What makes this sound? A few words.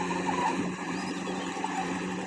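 combine harvester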